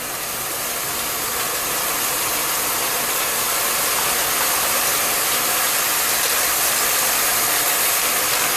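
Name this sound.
frying food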